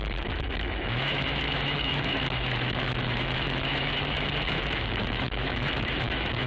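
Dirt-track racing kart's engine running hard, heard loud and close from an onboard camera. Its note settles to a steady pitch about a second in.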